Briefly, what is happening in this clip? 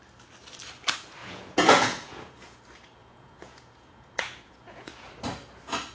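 Packaging being handled and opened on a wooden tabletop: short rustles and tearing of paper and plastic with sharp clicks and knocks.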